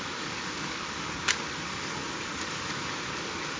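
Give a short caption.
Heavy rain pouring outside, heard through an open window as a steady hiss.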